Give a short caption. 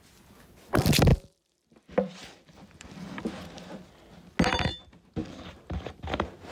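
Irregular thunks and knocks of things being handled and set down, about five sharp ones spread over the stretch with faint rustling between them.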